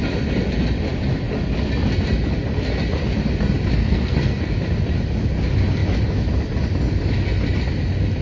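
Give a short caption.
Freight cars of a long CN train rolling past: a steady rumble of steel wheels on rail, with a repeated clickety-clack as the wheels cross rail joints.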